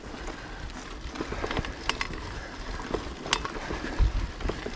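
Mountain bike rolling along a dirt forest trail: tyre noise on the ground with scattered clicks and rattles from the bike, and a low thump about four seconds in.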